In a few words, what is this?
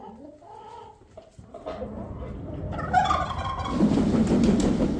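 turkey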